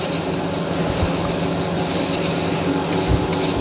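A wide flat bristle brush stroking varnish across an acrylic painting, with a steady rubbing of bristles on the wet surface.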